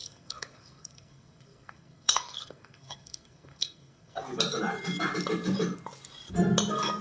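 Metal fork clinking and scraping against a bowl while eating pasta. At first there are a few sharp clicks with quiet between them, the loudest about two seconds in. From about halfway there is denser clatter and chewing.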